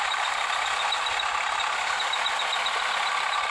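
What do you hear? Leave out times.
Diesel tractor engine running steadily under load as the tractor puddles a flooded paddy field on cage wheels.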